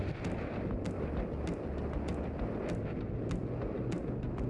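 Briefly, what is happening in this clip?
Wind buffeting the microphone while riding a scooter at road speed, a dense low rumble.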